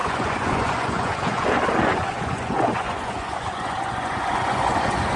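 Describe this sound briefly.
Wind rushing over the microphone of a moving motorcycle, with the engine running underneath at a steady level.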